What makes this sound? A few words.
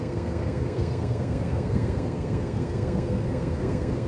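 background noise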